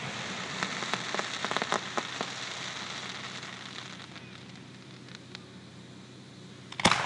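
Aerial fireworks: crackling and a scatter of sharp pops as a shell's burst dies away over a few seconds, then another shell bursts with a loud bang near the end.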